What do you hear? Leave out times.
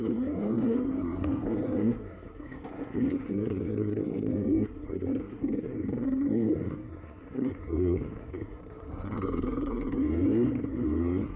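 Beta enduro motorcycle engine revving up and dropping off again and again while riding rough off-road terrain, with brief lulls between throttle bursts.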